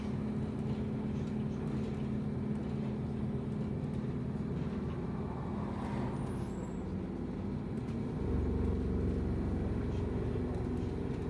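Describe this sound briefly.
Engine hum and road rumble heard from inside a moving road vehicle, with a steady pitched engine note.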